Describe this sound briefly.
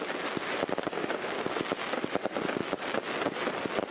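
Consumer firework battery (cake) firing nonstop: starting suddenly, a dense, rapid, continuous crackle of shots and bursting crackling stars, with no let-up.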